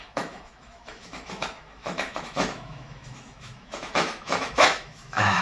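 Plastic lotion tube being handled and squeezed into a palm: a scatter of short rubbing and clicking handling noises.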